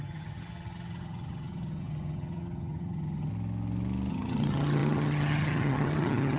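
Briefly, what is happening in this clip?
Formula Offroad buggy's engine running at high revs on a steep dirt hill climb, holding a steady pitch.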